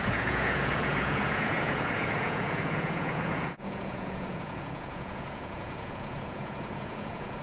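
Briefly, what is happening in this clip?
Humvee diesel engines running.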